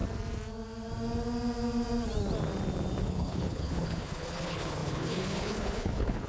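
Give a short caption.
Quadcopter's motors and propellers whining close to the onboard camera's microphone, the pitch wandering up and down as the throttle changes, with wind buffeting the microphone.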